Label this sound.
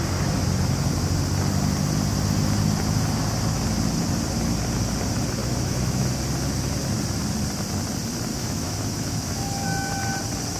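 insects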